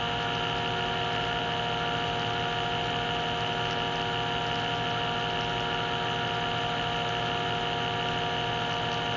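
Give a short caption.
Small electric vacuum pump running with a steady, unchanging whine made of several fixed pitches, pulling a vacuum under a glass pour-over cone of coffee grounds during the bloom.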